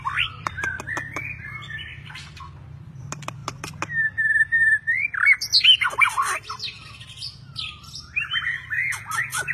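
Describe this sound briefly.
White-rumped shama (murai batu) singing: varied bursts of clear whistles, some notes held steady, others in quick rattling runs, with short pauses between phrases.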